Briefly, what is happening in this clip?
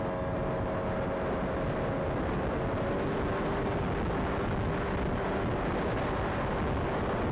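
Arctic Cat snowmobile engine heard from the rider's seat: running low.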